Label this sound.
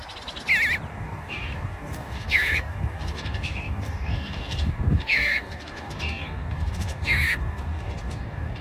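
bluebird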